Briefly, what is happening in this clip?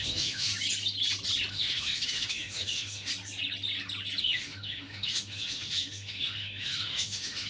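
Several budgerigars chattering and chirping together in a continuous warbling twitter.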